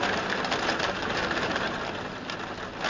Rain Hitting Window [1]
Rain hitting the window.
(I’m a student and would love to upgrade my audio gear, so if you like/download any of my audio then that would be greatly appreciated! No worries if not).
Looking for more audio?
field-recording, weather, nature, rain, rain-hitting-window, pouring-rain